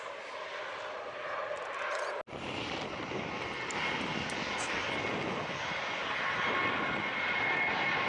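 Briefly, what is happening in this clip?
Jet airliner turbofan engines on a wet runway.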